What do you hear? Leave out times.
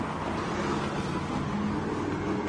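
Road traffic noise with a vehicle engine running steadily, from roadside video footage played back through the lecture hall's speakers.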